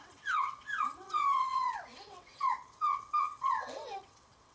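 Dog whining and whimpering: a string of short, high-pitched calls that fall in pitch, one drawn out longer, stopping about four seconds in.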